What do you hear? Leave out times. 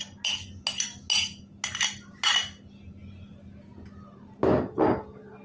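A metal spoon scraping and clinking against a ceramic plate in a quick run of short clicks as chopped onion is pushed off it into a glass bowl.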